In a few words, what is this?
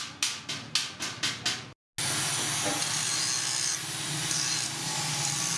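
hammer, spray can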